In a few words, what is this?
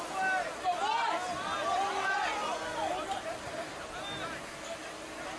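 voices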